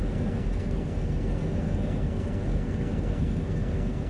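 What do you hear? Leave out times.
Steady road and engine drone heard inside a vehicle travelling at highway speed: a heavy low rumble with an even, unchanging hum.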